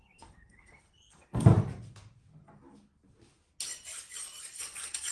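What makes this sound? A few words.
knife cutting meat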